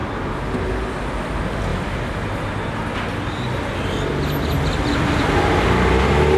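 Steady street noise with a low rumble like passing traffic. Background voices come in and the noise grows a little louder in the last couple of seconds.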